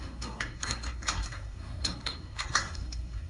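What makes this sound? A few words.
nut tightening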